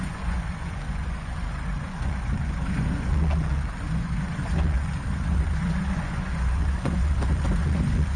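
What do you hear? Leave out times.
Four-wheel-drive vehicle's engine running at low speed with a steady low drone, heard from inside the cab, as it crawls through water and over rocks. Frequent irregular knocks and jolts come from the body and suspension, with water sloshing around the tyres.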